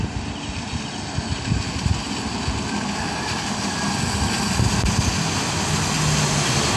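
Approaching DLTB Co. bus, its engine and road noise growing steadily louder as it nears. One sharp click about four and a half seconds in.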